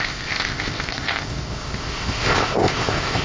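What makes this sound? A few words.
pouring water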